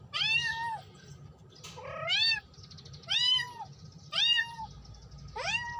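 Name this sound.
kitten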